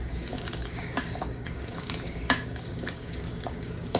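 Metal spoon stirring stewed beans in a stainless-steel saucepan, clinking and scraping against the pot with a few sharp taps, over a low steady hum.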